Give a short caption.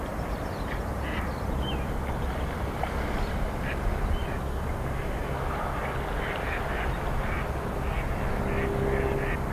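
Ducks and other waterbirds calling on a lake, with quacking among them.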